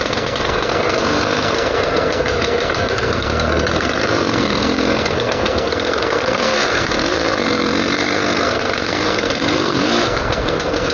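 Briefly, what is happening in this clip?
Pit bike's single-cylinder engine running under load, its pitch rising and falling over and over as the throttle opens and closes.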